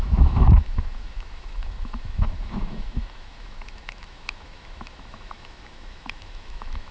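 Wind and handling rumble on the camera microphone with a thump about half a second in, then scattered sharp ticks of raindrops striking the wet camera.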